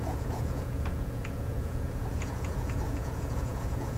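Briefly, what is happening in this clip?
A few faint, scattered clicks from a computer mouse in use, over a low steady hum.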